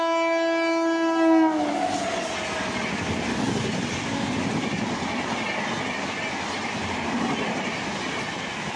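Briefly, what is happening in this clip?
Electric locomotive horn sounding: a fainter blast.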